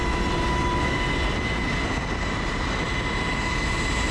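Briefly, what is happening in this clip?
UH-60 Black Hawk helicopter in flight heard from inside its cabin: loud, steady rotor and engine noise with a steady high-pitched whine over it.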